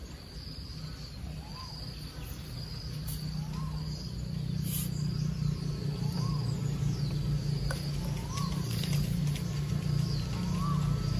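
Outdoor natural ambience of insects and birds: a short high chirp repeats about once a second, and a short rising whistle comes every second or two. Under them a low hum swells from about four seconds in.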